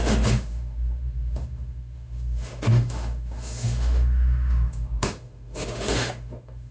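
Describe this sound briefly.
Yellow utility knife slicing through packing tape on a cardboard box, in irregular scraping and tearing strokes, with the cardboard flaps being handled and a couple of sharp knocks against the table.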